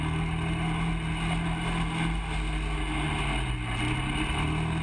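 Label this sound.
ATV engine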